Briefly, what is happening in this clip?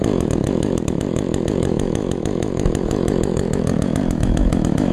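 Cold start of an Echo CS-400 two-stroke chainsaw: four sharp pulls on the starter cord.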